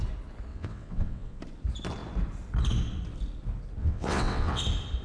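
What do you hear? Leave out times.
A squash rally on a glass court.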